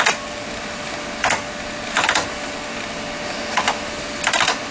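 Keys of a TRS-80 Model III keyboard clicking as the date and time are typed in, in five short runs of a few keystrokes each with pauses between.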